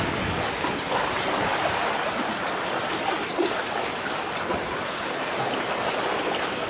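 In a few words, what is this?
waves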